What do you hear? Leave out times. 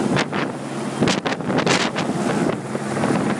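Eurocopter AS355N twin-turbine helicopter running steadily, its main rotor making a constant, even drone.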